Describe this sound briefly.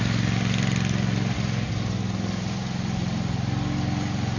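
Engine of a three-gang lawn mower rig running steadily.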